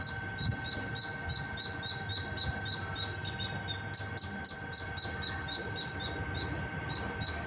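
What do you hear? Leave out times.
Indian palm squirrel calling non-stop.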